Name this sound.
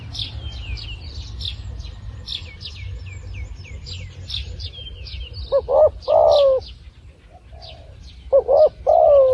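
dove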